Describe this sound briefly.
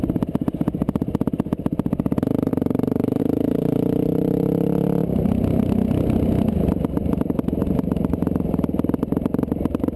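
Dirt bike engine running hard under the rider, its pitch climbing and dropping again and again as the throttle is worked and the gears change.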